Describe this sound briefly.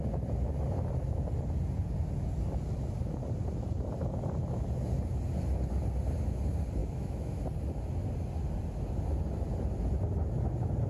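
Atlas V rocket's RD-180 first-stage engine heard from miles away during ascent: a loud, steady, deep rumble, mixed with wind on the microphone.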